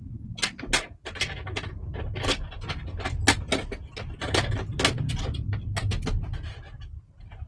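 Irregular clicks and light knocks of a wireless expansion card and its cable being fitted into the bottom slot inside a PC case, over a low steady hum.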